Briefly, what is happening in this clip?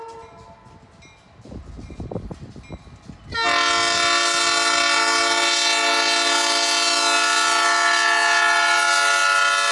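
Air horn of a Cincinnati Eastern Railroad GP15-1 diesel locomotive sounding two long blasts for the grade crossing.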